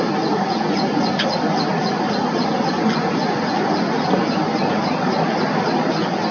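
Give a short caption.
Steady, high-pitched insect chorus, a continuous trill that holds unchanged throughout.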